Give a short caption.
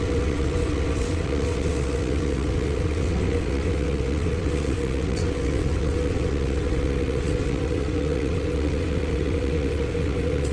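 Inside a LiAZ-6213.65 articulated city bus under way.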